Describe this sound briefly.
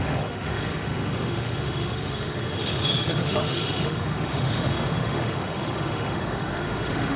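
Busy street traffic: a steady hum of engines with vehicle horns sounding several times.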